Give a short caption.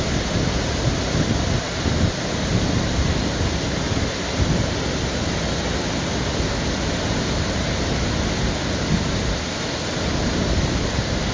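Water pouring down the stepped concrete spillways of a dam, a loud, steady rush of falling and churning water.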